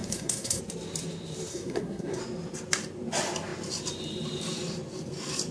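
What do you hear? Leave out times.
Scattered small clicks and clinks of a jar, its lid and a spoon being handled on a counter while mustard oil is taken out, over a faint steady low hum.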